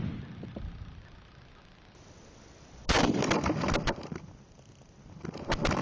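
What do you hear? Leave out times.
A .50 BMG Serbu BFG-50A rifle fires an armor-piercing incendiary round.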